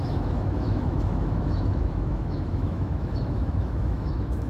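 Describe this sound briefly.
Outdoor background ambience: a steady low rumble with faint, scattered high bird chirps.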